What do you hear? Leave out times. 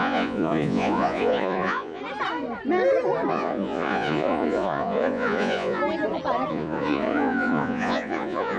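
Several people, children among them, talking over one another: steady overlapping chatter.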